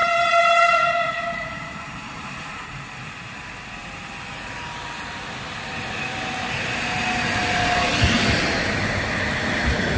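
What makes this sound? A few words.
train horn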